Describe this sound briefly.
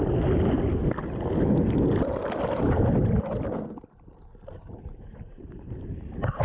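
Lake water rushing and splashing against the hull of a Sunfish sailboat right at the microphone.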